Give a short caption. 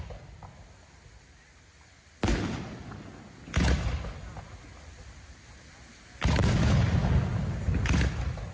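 Aerial fireworks display.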